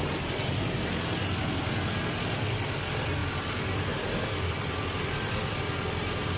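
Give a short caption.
Mahindra Novo 755 DI tractor's 3800 cc four-cylinder diesel engine running steadily at about 1500 RPM while pulling a cultivator through the soil. It is pulled down about 150 RPM by the load of the trash-covered ground.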